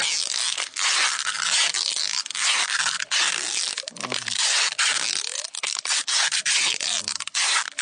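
Kraft-paper mailing envelope crinkling and crackling as it is folded and pressed round a tree trunk, mixed with packing tape tearing off its roll as it is wound on to hold the envelope tight.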